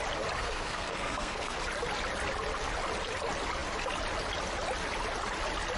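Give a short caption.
Running stream water: a steady splashing rush dotted with small droplet ticks.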